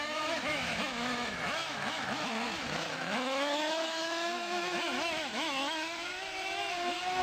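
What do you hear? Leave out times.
Small nitro engines of 1/8-scale Associated SC8 short-course RC trucks revving, their pitch swooping up and down quickly with the throttle.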